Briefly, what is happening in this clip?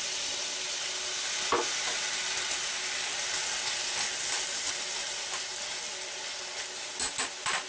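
Sweet potato noodles, chicken and vegetables sizzling in a steel wok.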